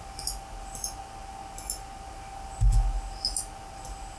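Computer mouse clicking: about five short, sharp clicks spaced out over a few seconds, with one dull low thump about two and a half seconds in. A faint steady tone hums underneath.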